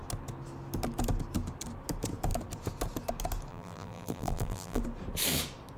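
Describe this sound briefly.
Computer keyboard typing: a run of irregular keystroke clicks as a word is typed.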